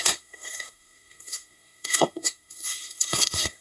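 Handling noise: two sharp clicks at the start, a few more clicks about two seconds in, and a short rustle a little after three seconds, like hard plastic items being picked up and set down.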